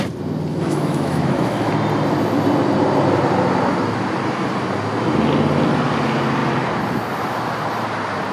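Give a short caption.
Motor-vehicle engine and road traffic running in the background as a steady low hum.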